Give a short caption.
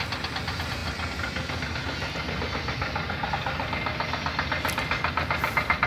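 A machine running steadily, with a fast, even rattle over a low rumble.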